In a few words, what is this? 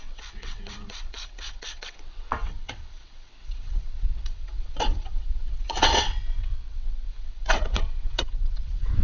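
handling noise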